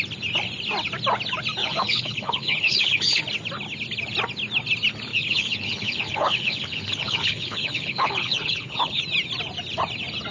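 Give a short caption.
Free-range chickens clucking and cheeping continuously as they feed.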